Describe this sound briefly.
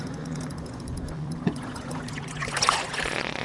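A hooked bass splashing and thrashing at the surface beside a bass boat as it is landed by hand.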